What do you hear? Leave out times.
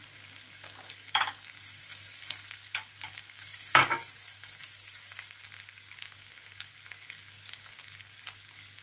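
Minced meat sizzling as it browns in a nonstick frying pan, stirred with a slotted plastic spatula. It starts with busy stirring.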